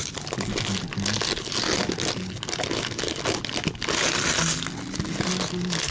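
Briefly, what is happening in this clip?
Foil trading-card pack wrappers being torn open and crinkled by hand, in irregular crackling bursts that come and go.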